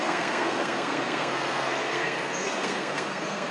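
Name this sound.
motor vehicle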